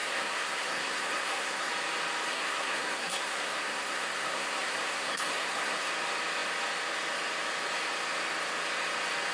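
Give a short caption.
Air compressor running steadily.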